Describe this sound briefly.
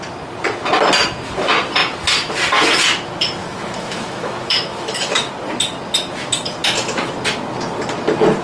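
Metal seatbelt harness buckle and adjusters clinking and clicking as the belts on a homemade kart are fastened and tightened, in a series of sharp clicks.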